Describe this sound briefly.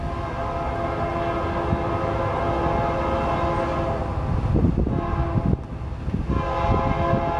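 BNSF freight locomotive's air horn sounding a chord in a series of long blasts as the coal train approaches and passes, over the low rumble of the diesel locomotives.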